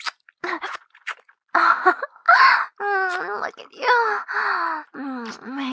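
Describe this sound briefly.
Close-miked woman's voice and mouth making short wet mouth sounds and murmurs.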